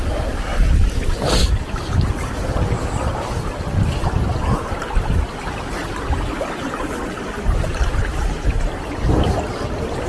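Wind buffeting the microphone in uneven gusts of low rumble, over faint street ambience, with one short sharp click about a second in.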